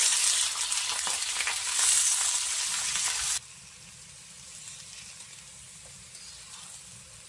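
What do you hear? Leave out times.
Chicken pieces sizzling loudly as they go into a hot oiled carbon-steel wok and are stir-fried with a metal spatula, with a few knocks of the spatula on the pan.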